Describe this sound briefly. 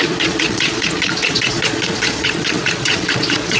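Raw eggs being beaten by hand in a bowl.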